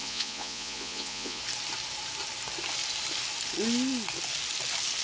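Watermelon rind, onion and red chili stir-frying in oil in a pan, a steady sizzle with a few faint clicks. About three and a half seconds in, a short hummed voice sound rises and falls in pitch.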